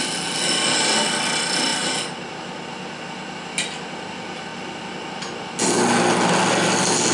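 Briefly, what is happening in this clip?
Electric wood lathe running with a steady hum while a wooden spindle turns on it.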